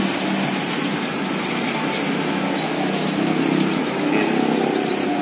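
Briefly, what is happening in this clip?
Steady low drone of a running engine, like nearby vehicle traffic.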